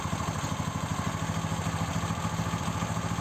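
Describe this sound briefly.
Brait 17 hp single-cylinder petrol engine pull-started on its recoil starter: a couple of quick rope pulls.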